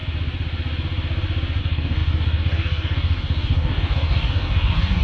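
A motor vehicle engine running with a fast, even pulse, growing slowly louder.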